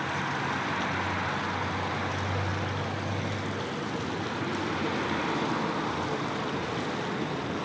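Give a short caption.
Road traffic noise: a steady rush.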